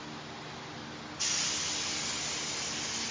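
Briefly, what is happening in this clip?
Compressed-air paint spray gun hissing as it lays on gloss black single-stage paint.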